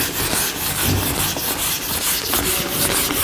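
Handheld whiteboard eraser rubbing across a whiteboard, wiping off marker writing in faint, repeated strokes.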